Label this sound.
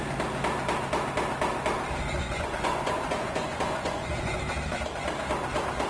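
power hammer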